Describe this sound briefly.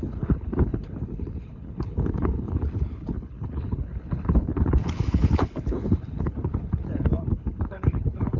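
Gusting wind rumbling on the microphone on a small open boat at sea, rising and falling in strength, with the wash of the sea around the hull.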